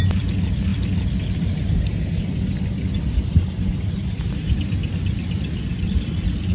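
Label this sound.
outdoor ambience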